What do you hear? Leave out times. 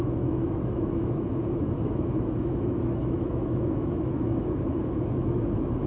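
Steady cabin noise of an airliner in flight, engine and airflow noise blended into an even drone with a low hum.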